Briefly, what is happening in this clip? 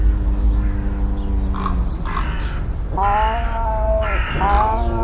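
Sand cat calling.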